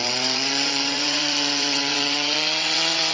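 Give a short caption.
Two-stroke chainsaw running at high revs in a chainsaw mill, ripping a log lengthwise.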